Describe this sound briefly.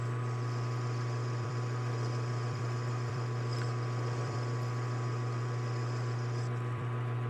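Metal lathe running with a steady low hum while a parting tool cuts through the spinning round stock to part off a small bushing.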